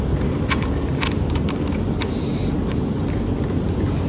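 A few faint, irregular clicks and taps of a washer being handled and seated against the clamp of an adjustable handlebar stem, over a steady low room hum.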